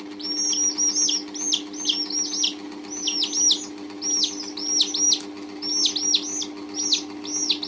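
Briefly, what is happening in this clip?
Domestic chicks peeping.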